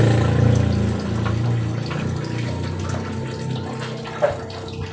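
Cat lapping water from a bowl: soft, wet laps and ticks. A low hum fades over the first couple of seconds, and there is one sharper click about four seconds in.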